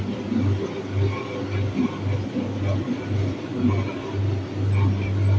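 A low hum that pulses evenly about twice a second, with faint indistinct room noise underneath.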